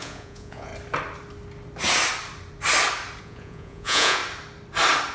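A smoke detector head being twisted off its ceiling base with two plastic clicks, then four short puffs of breath blown into it to clear out the aerosol test smoke.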